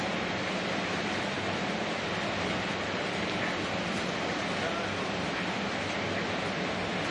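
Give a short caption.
Motor-driven groundnut shelling machine running steadily, a loud, even mechanical clatter over a low electric hum.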